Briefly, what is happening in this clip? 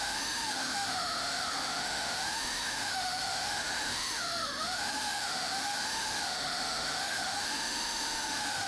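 FPV quadcopter's brushless motors and propellers whining loud and close from the onboard camera, the pitch wavering up and down constantly with the throttle.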